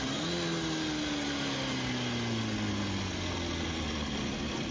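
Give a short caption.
Kawasaki Ninja ZX-6R 636's inline-four engine slowing down after a quarter-mile drag pass, its pitch falling steadily as the bike sheds speed.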